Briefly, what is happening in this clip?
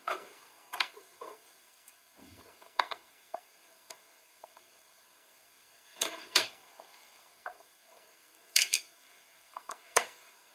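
Small plastic parts of a capsule-toy railroad crossing being handled and snapped together: irregular sharp clicks and taps, some in quick clusters, with quiet gaps between.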